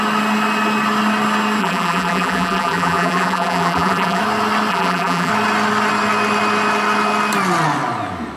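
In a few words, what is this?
blender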